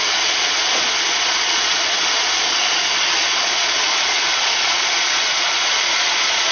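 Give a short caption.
JNR Class 8620 steam locomotive No. 58654 hissing steadily as steam escapes.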